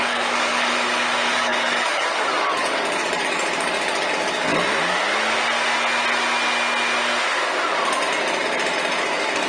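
Stihl BR420 Magnum backpack blower's two-stroke engine running with the fan rushing air, throttled up to full speed and back to idle twice. It is held high at first, drops about two seconds in, rises again about four and a half seconds in, and falls back about three seconds later. This is a throttle-response test on the freshly resealed engine, and the response is good.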